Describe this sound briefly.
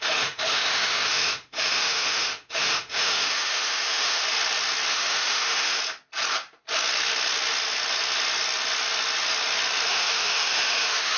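Cordless SDS hammer drill boring through a brick-and-block cavity wall with a metre-long masonry bit.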